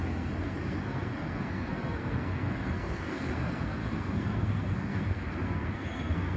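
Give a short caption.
Boeing 737-800's CFM56-7B jet engines heard as a low, steady rumble, fading into the distance as the airliner climbs away.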